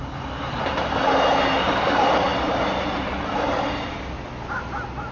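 A passing vehicle swelling and then fading over a steady low hum of city noise, loudest about one and a half seconds in, with three short chirps near the end.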